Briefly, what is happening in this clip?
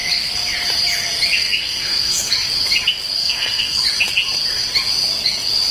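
Tropical forest ambience: a steady high-pitched insect drone with many short, falling bird chirps repeating throughout.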